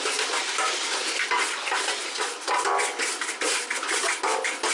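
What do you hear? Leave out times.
Long-handled tools scraping and scrubbing the old wooden floor of a stripped school bus to lift ground-in dirt.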